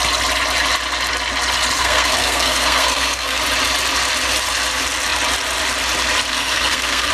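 Thick adai (lentil) batter for thavalai vadai deep-frying in hot oil: a loud, steady crackling sizzle as the oil bubbles hard around the batter.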